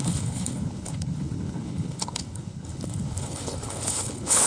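Dry leaf litter and pine needles rustling and crackling, faint at first with a few small clicks, then a louder burst of rustling and crunching near the end.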